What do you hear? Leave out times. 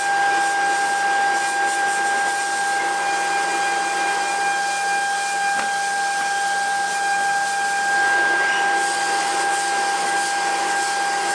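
CNC milling machine's spindle and end mill cutting a metal part: a steady high-pitched whine over a hiss of cutting.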